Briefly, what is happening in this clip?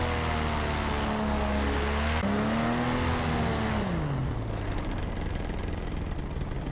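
Paramotor engine and propeller running at a steady drone.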